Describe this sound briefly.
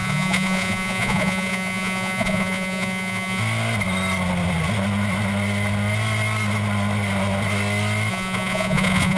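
Citroën C4 WRC rally car's turbocharged four-cylinder engine heard on board.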